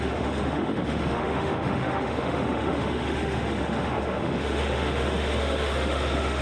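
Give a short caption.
Caterpillar D6G crawler dozer's diesel engine running steadily under load as the blade pushes wet soil, a continuous low drone.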